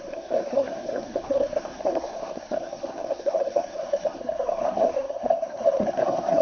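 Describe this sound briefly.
Muffled underwater water noise picked up by a submerged camera.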